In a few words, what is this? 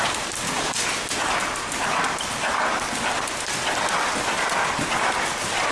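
horse hooves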